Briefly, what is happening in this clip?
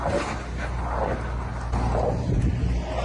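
Tesla Model Y driven fast past close by.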